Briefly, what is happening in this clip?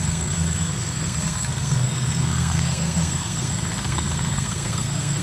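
A steady low engine-like hum.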